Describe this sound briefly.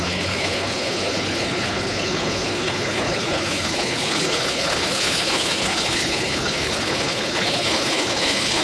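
Diesel-hauled passenger train, the KA Argo Dwipangga, running past close by, loud and steady.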